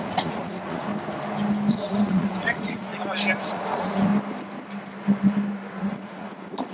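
A steady low hum with a slight pulsing beat, under indistinct people's voices and a few sharp clicks and knocks.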